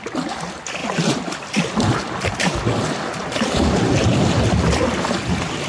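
Kayak being paddled up over a beaver dam: irregular paddle splashes against water rushing over the dam, with a low rumble swelling about halfway through.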